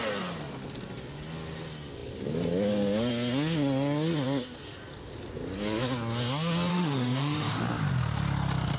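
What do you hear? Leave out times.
Dirt bike engines revving up and down again and again, their pitch climbing and falling with each twist of the throttle, with a few short lulls.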